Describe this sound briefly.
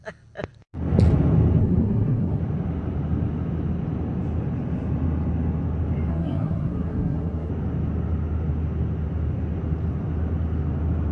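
Steady road noise inside a moving van.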